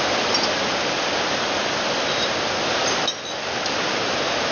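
A steady rushing noise with a brief dip about three seconds in, and a few faint clinks of rusty iron bars being laid one against another on a concrete floor.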